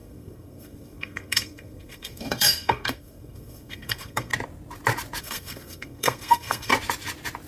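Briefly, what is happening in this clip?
Scattered clicks, taps and scrapes of hard plastic and metal as a Makita GA9020 angle grinder's housing is handled and its switch is worked loose with a screwdriver.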